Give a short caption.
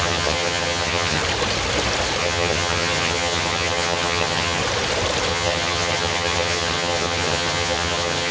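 Shallow mountain stream running over stones and small cascades: a steady rush of water.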